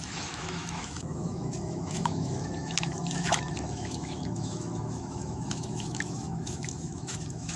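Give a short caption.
Wet sand-and-cement chunks being squeezed and crumbled by hand in a basin of water, with water sloshing and trickling. Many small sharp crackles sound as the pieces break apart.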